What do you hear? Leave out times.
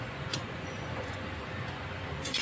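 Metal cookware clinking.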